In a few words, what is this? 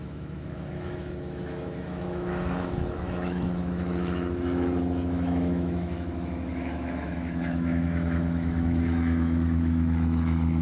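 airplane engine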